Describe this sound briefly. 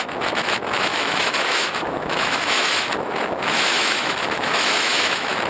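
Steady, loud rush of airflow buffeting the onboard GoPro's microphone on an X8 FPV plane in flight.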